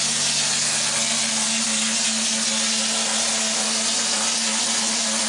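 A motor-driven machine running steadily, a constant hum with a hiss over it.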